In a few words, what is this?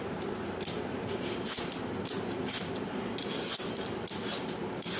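vegetable peeler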